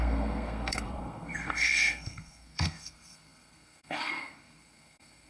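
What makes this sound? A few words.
computer mouse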